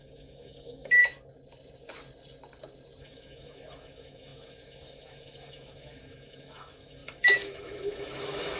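Microwave oven beeping twice, about half a second in and again about seven seconds in. After the second beep the oven starts running with a steady hum that gets louder near the end.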